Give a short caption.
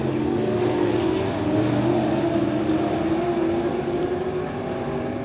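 A pack of dirt-track modified race cars running at speed around the oval, several engines overlapping and rising and falling in pitch as they rev through the turns.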